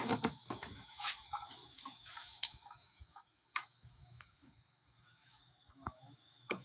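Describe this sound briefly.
Clicks and knocks of a microphone and its cable being handled at a karaoke speaker's control panel while testing a mic input that is reported dead.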